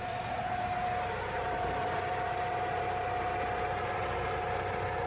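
Diesel engine running steadily, with a high steady whine that fades out about two seconds in.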